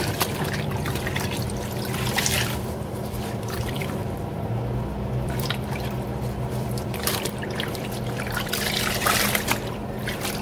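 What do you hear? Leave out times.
Wet kitchen towels being rubbed, squeezed and sloshed by gloved hands in a stainless steel sink of soapy bleach water, in irregular swishes with trickling and dripping as the cloth is wrung.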